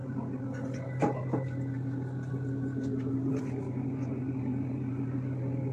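Steady low machine hum, with a couple of light clicks a little over a second in.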